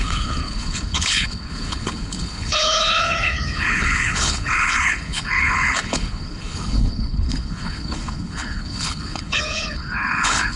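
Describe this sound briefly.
Brown tabby cat meowing several times, short calls that rise and fall in pitch.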